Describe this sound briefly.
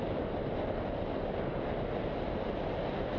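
Steady rush of airflow over a hang glider's wing-mounted camera microphone in flight: a constant loud wind noise that does not change.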